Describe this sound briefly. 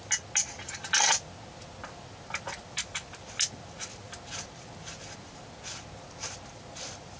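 Hands fitting the power compensator onto a magnetic loop antenna's plastic enclosure: scattered clicks, taps and light scrapes of parts being handled and connected.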